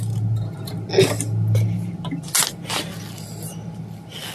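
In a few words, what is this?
cable end cap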